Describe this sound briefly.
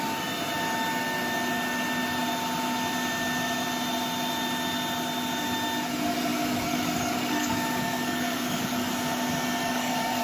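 Single-head CNC router running and cutting grooves into a board: a steady machine rush with a whine that comes and goes as the bit cuts.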